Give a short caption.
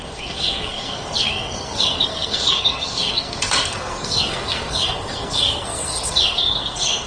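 Several small birds singing and chirping without a break, with a few sharp clinks of metal utensils and dishes.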